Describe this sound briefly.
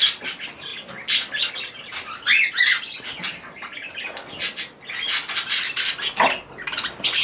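A group of budgerigars, including large English-type budgies, chattering, chirping and squawking without pause, with scattered sharp clicks and taps among the calls.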